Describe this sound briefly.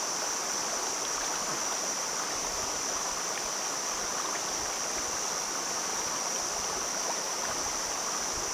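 Shallow mountain stream rushing over rocks and between boulders: a steady, even rush of water with no pauses. A constant high-pitched hiss runs over it.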